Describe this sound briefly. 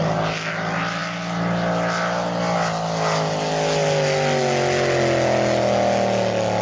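Supercharged engine of an unlimited displacement-class race boat running hard at high revs.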